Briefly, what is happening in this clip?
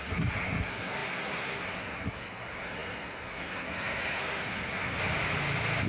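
A steady hiss.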